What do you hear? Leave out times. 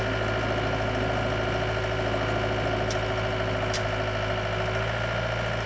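Gehl skid steer loader's engine running steadily near idle. A few times the engine note dips briefly as the hydraulics swing and tilt the grader blade.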